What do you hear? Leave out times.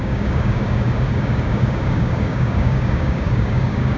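Steady flight-deck noise of an Airbus A320 on final approach: a constant low hum under an even hiss.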